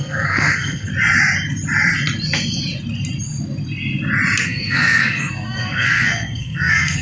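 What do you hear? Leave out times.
Crows cawing: a few harsh caws.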